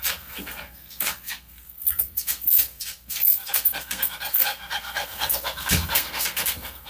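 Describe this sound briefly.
Senior Maltese–Shih Tzu cross dog panting in quick, irregular breaths.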